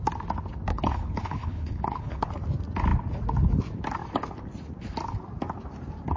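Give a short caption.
A handball rally: the rubber ball is slapped by hands and smacks off the wall and the court again and again in a quick, uneven string of sharp knocks.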